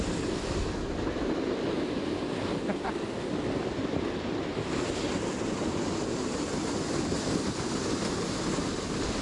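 Steady wind buffeting the microphone, a dense low rumble with no clear tones.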